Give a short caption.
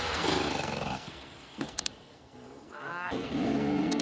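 Enduro dirt bike engines revving during wheelies. The pitch rises and falls with the throttle.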